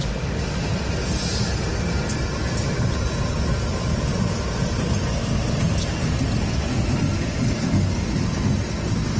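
A lashup of Norfolk Southern GE C40-9W diesel-electric locomotives passing close by at speed: a steady, heavy low rumble of engines and wheels, with a few sharp clicks of wheels over the rail.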